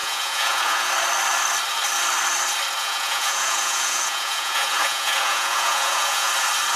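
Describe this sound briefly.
Drill press running, its bit cutting into steel square tubing with a steady, noisy cutting sound.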